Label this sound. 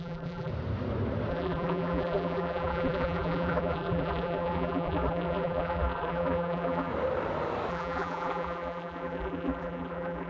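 jet engine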